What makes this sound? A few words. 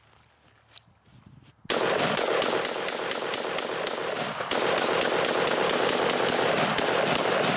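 rifle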